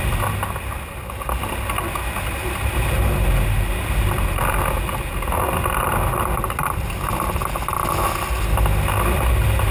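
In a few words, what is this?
wind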